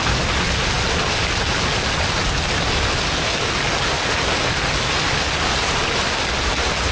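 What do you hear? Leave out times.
Heavy tropical rain falling steadily on a patio and streaming off a roof edge, with low rolls of thunder several times.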